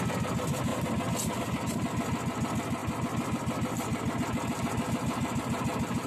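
Boat engine idling, running with a steady, rapid, even putter.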